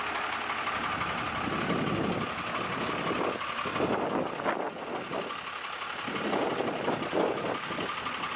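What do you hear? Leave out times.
A 2000 Freightliner fuel truck's diesel engine idling steadily.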